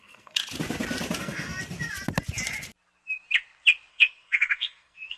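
Alexandrine parakeet giving a quick series of short, sharp chirps in the second half. Before that comes a couple of seconds of dense rustling noise.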